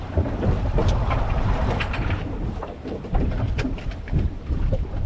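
Wind buffeting the microphone in a heavy low rumble, with scattered short knocks and splashes throughout.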